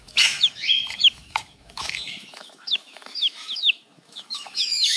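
Young chicks peeping: a string of short, high chirps, each falling in pitch, with a brief lull in the middle.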